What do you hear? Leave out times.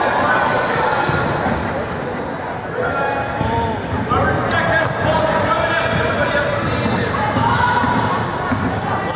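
Basketball game sounds in an echoing gym: a ball bouncing on the hardwood court, with players' and spectators' voices and calls going on throughout.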